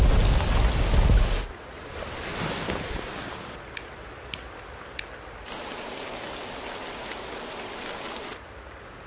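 Rain falling, opened by a loud low rumble lasting about two seconds. Midway there are three sharp clicks about half a second apart, then the rain hiss goes on evenly until it drops away near the end.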